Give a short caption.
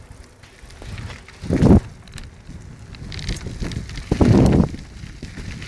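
Mountain bike rolling over a gravel forest track: steady tyre crunch and rattle.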